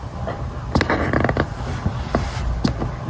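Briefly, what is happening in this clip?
Scattered sharp clicks from operating a laptop, several in quick pairs like double-clicks.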